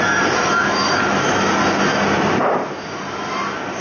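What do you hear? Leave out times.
A whittling knife paring a wooden Dala horse: a steady rasping of cuts with short high squeaky tones now and then.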